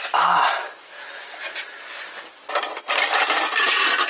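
A short vocal sound about half a second in, then a second and a half or so of dense scraping and rubbing close to the microphone.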